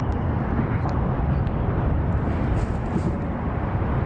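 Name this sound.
ambient rumble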